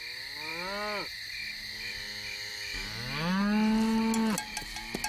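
Hollywoodedge 'Night Ambience Light' stock night ambience: crickets chirping steadily, with long, low calls that rise and then drop in pitch, twice.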